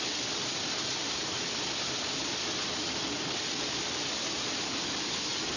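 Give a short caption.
Case 2166 combine harvester running under load while harvesting corn: the engine, threshing gear and corn header make a loud, steady, even noise with a low hum.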